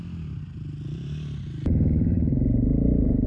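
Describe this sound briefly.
Single-cylinder four-stroke 450 off-road engine revving in surges as it rides across a field, rising and falling with the throttle.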